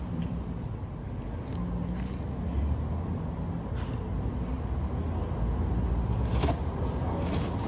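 A steady low background rumble with a faint hum, with a sharp click near the end.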